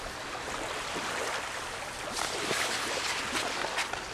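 Small waves lapping on a shallow sandy lake shore, a steady wash of water with a few short slaps in the second half.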